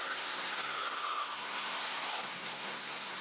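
Steady background hiss with no speech. Through it runs a faint thin tone that rises briefly and then glides slowly down in pitch for about two seconds before fading out.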